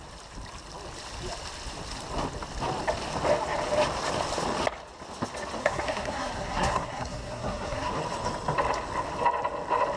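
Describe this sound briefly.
Wind buffeting the microphone and water rushing along the hull of a sailing yacht under way, with the jib flapping as the boat tacks.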